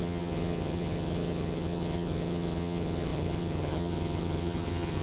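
Steady engine hum at a constant pitch with no revving or change.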